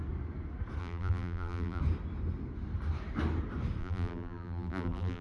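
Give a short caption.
Train of BTPN tank wagons rolling past at close range: a steady low rumble, with repeated clacks of the wheels running over the rail joints.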